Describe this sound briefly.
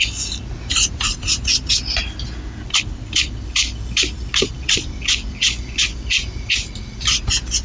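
Brush-tip marker rubbing over paper as colours are blended.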